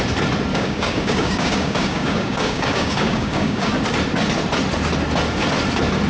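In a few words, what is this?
passing train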